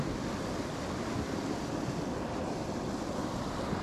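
Steady rush of water pouring through a dam spillway and churning along the shore.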